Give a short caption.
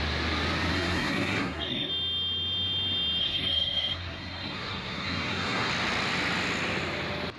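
Diesel engines of a column of farm tractors running as they drive past one after another, with road and tyre noise.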